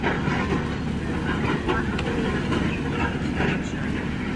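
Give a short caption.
Footsteps crunching irregularly on gravel and pebbles, with people's voices in the background over a low steady rumble.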